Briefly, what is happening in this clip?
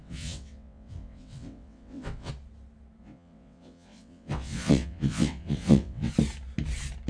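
A sticky lint roller rolled back and forth over a cloth-topped play mat in quick repeated strokes, making a rhythmic crackling rasp as it picks up bits of debris.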